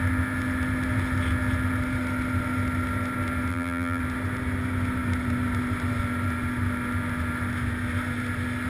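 Snowmobile engine running steadily at cruising speed, a constant drone with a little wind buffeting the microphone.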